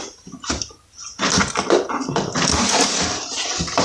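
Cardboard-and-plastic toy packaging being handled: scattered clicks, then a longer rustle from about one and a half seconds in.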